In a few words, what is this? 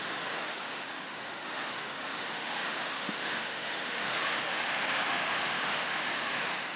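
rain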